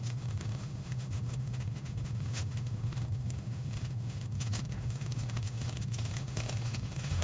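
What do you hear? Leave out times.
Paper towel rustling and crinkling as it is handled on a countertop.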